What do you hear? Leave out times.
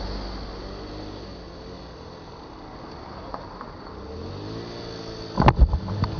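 Road traffic at a crossing: passing car engines with a rising and falling pitch.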